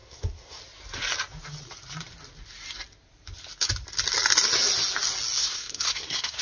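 Diamond painting canvas and its plastic cover film crinkling and rustling as it is unrolled and smoothed flat by hand, with two dull knocks on the table. The crinkling is loudest and most continuous from about three and a half seconds in until near the end.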